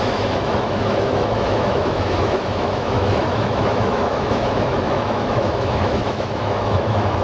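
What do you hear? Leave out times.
Passenger train running along the line, a steady rumble of wheels on the rails heard from inside the rear of the last coach.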